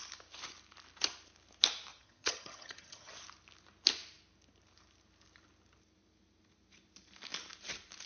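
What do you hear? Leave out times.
Thick slime being squeezed, pressed flat and stretched by hand: sticky crackling with sharp pops as air pockets in it burst, coming in three spells with quieter pauses between.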